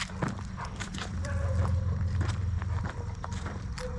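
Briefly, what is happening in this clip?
Footsteps of a person and a large dog walking on an asphalt path scattered with dry leaves, with many short clicks and a low rumble of handling throughout.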